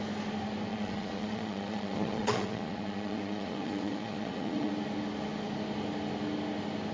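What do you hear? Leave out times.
2012 SMW traction elevator car travelling down its shaft, heard from inside the car: a steady hum from the drive.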